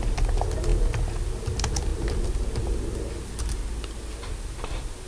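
Typing on a computer keyboard: irregular, quick keystroke clicks, over a low steady background hum.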